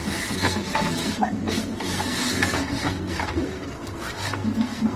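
Metal roof-tent ladder being handled and fitted against the side of a camper van: rubbing and scraping with scattered knocks and clicks, over a steady low hum.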